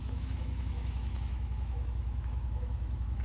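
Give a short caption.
2022 Jeep Wagoneer's 5.7-litre Hemi V8 idling steadily, a low even hum, with a few light clicks of hands on the interior trim.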